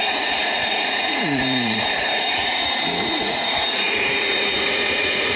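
Cordless handheld vacuum cleaner running steadily as it sucks powder off a carpet tile, a constant rushing of air with a thin high whine over it. Twice a short falling vocal sound rises above it, about one and a half seconds in and again a second and a half later.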